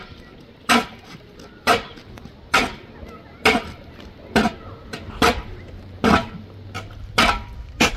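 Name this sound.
wood chopping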